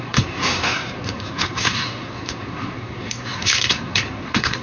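Irregular light clicks and taps from hands and a tool working on a disassembled Dell N5110 laptop palm rest, its metal frame and plastic touchpad parts, with a quick cluster of sharper clicks about three seconds in.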